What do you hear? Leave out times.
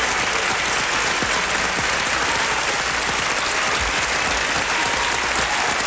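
Large audience applauding steadily, a thick even clapping that does not let up.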